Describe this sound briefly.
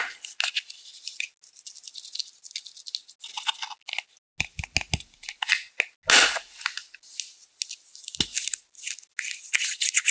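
Close-up ASMR handling of makeup products and slime.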